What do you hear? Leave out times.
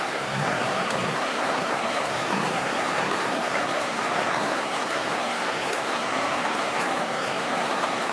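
Steady, heavy rain falling on leaves and splashing into a puddle.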